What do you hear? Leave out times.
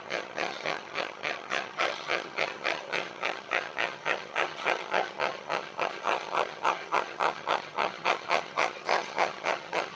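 Puffing Billy NA class 2-6-2T steam locomotive 8A working hard up a steep grade with a fully loaded train.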